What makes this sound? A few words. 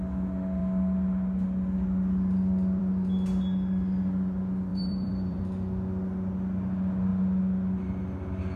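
elevator pump motor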